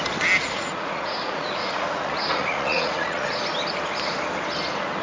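Mallard ducks quacking a few times over a steady outdoor background hiss.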